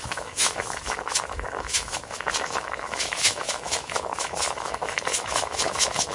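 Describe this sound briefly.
A pan of spicy chicken stew boiling over a small wood fire, with many quick, irregular pops and crackles.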